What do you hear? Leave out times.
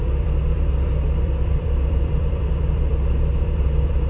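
Engine of an Isuzu Erga Mio compressed-natural-gas city bus idling steadily, a constant low hum that holds one pitch throughout, as the bus stands still.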